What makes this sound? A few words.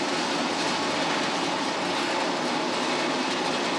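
machinery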